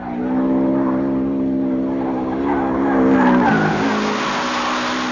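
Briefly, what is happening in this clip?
Subaru Impreza WRX STI rally car driven hard in a drift.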